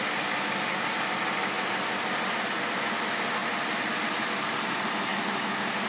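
Turbocharged 7.3 L IDI V8 diesel of a 1994 Ford F-250 running steadily.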